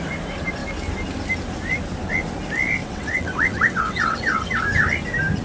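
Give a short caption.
White-rumped shama (murai batu) singing.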